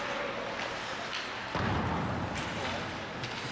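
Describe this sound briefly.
Ice hockey play.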